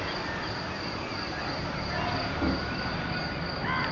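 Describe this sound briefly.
Outdoor morning bird chorus.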